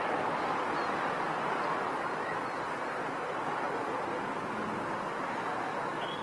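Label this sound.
city traffic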